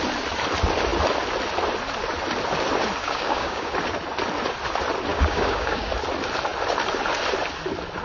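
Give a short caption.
Shallow water splashing and churning as trapped fish thrash at the surface: a continuous wash of many quick, overlapping splashes.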